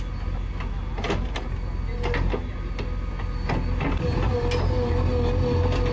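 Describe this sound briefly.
JCB 3DX backhoe loader's diesel engine running steadily.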